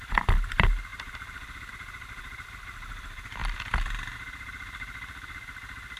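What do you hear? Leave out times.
Quad bike (ATV) engine running steadily.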